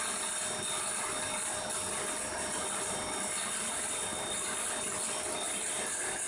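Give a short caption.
Vacuum cleaner running steadily on the dust-extraction hose of a homemade table circular saw, with a steady whine.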